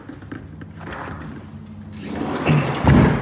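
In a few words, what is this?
sliding door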